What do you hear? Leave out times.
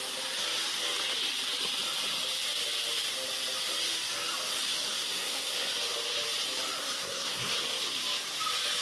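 Steady, even high-pitched hiss of outdoor ambience, with a faint lower murmur beneath it.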